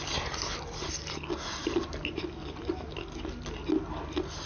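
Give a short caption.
Forks and spoons clinking and scraping on ceramic plates as two people eat noodles, with irregular clicks all the way through.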